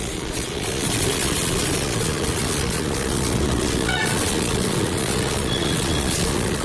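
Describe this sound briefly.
Steady workshop noise.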